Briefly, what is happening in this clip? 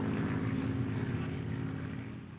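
Funtana RC aerobatic model airplane's engine and propeller running hard, heard from an onboard camera. The pitch slides and shifts over a loud rush of noise.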